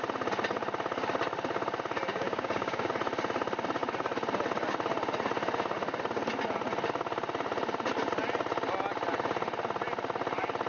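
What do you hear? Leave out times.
Rail section car (speeder) running steadily along narrow-gauge track: a small engine's fast, even clatter mixed with the wheels rattling over the rails.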